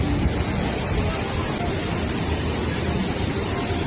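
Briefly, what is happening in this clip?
Fountain water curtain pouring down into its pool.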